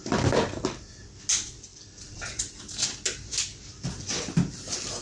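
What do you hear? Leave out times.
Large taped cardboard shipping boxes being shifted and stacked by hand: a few dull knocks and scrapes.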